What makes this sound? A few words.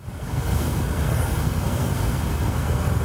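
microphone noise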